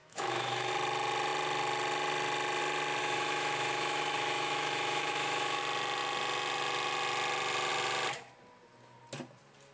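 SAMWAY 220 V electric hydraulic pump running steadily for about eight seconds at an even pitch as it drives a hand hose crimper's dies shut on a hydraulic hose, starting and stopping abruptly.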